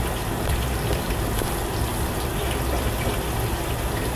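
Steady sizzling of food frying in oil inside a covered pan on a gas burner, with a low rumble underneath and a few faint pops.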